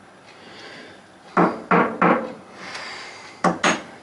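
A metal golf divot tool knocking against a scratchcard on a table: three sharp taps about a third of a second apart in the middle, then two quick knocks near the end as it is laid down, with a faint rasp between.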